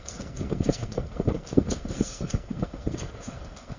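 Close-miked chewing and mouth sounds of a person eating a mouthful of chicken biryani: soft, irregular smacks and clicks, several a second, faint overall.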